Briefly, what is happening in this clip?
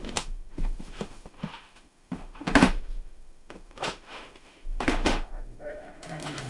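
Loose plastic LEGO Technic pieces clattering and rattling in a parts drawer as someone rummages through it.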